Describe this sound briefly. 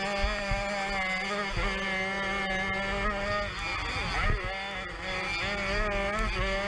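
Small 50 cc two-stroke Jawa Pionýr motocross engines racing, heard from on board.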